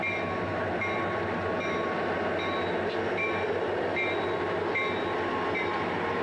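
Conrail freight train led by diesel locomotives passing close by, the engines and wheels on the rails making a loud, steady sound. A short high-pitched ring repeats about every three-quarters of a second over it.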